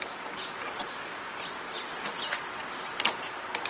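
Steady high-pitched insect chirring throughout. Over it come a few light metallic clicks, one louder a little past three seconds in, as a Phillips screwdriver backs the stock bar end weight out of the handlebar.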